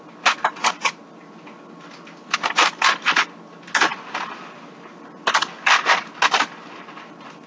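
Short, sharp handling noises at the frying pan as cheese is added to an omelette, coming in four quick clusters of a few strokes each.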